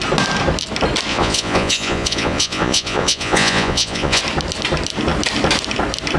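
Power hammer striking a handled top tool held on red-hot steel, a fast, even run of metallic blows at about five a second.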